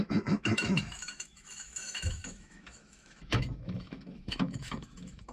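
Steel socket, extension and breaker bar clinking against each other and against metal as they are fitted together and worked onto a nut behind the engine: a quick run of ringing clinks over the first two seconds, then scattered knocks.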